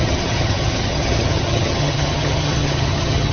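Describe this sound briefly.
Large band sawmill running steadily while its blade saws lengthwise through a huge trembesi (rain tree) log, a constant low motor hum under the noise of the cut.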